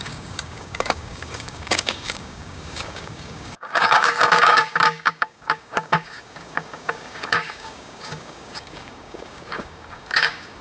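Aluminium slats of a Mission Mountain roll-up camp table clicking and knocking as the tabletop is unrolled and laid onto its folding frame, with a dense clattering rattle about halfway through.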